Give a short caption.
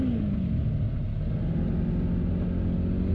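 Honda NC750X's parallel-twin engine running steadily at low road speed, with wind noise on the microphone.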